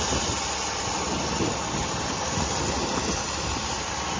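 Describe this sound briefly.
Sponge-fishing boat's engine running steadily.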